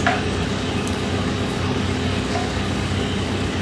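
A telehandler's diesel engine running steadily at idle while it holds a steel rafter on its boom.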